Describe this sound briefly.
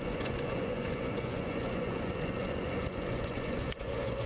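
Steady rush of wind over an action camera's microphone during a fast descent of a winding mountain road, with a few brief dips in the noise.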